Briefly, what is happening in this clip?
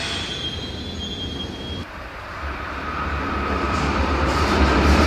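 Berlin U-Bahn train pulling in and slowing.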